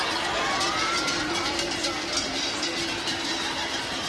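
Running of the bulls in a narrow street: shouting voices over a dense, steady crowd roar, with a rapid clicking clatter throughout.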